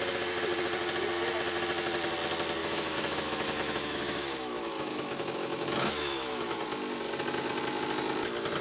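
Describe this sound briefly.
Dirt bike engine running and revving, its pitch rising and falling again and again as the bike rides off.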